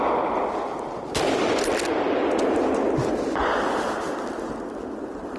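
Three rifle shots about a second and a half to two seconds apart, fired at a running wild boar. Each crack rolls on as a long echo that fades slowly through the forest.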